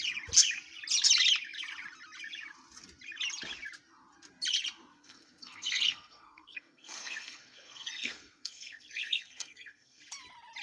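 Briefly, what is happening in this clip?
Budgerigars chirping and chattering in a quick, irregular stream of short, sharp calls and squawks, over a faint steady low hum.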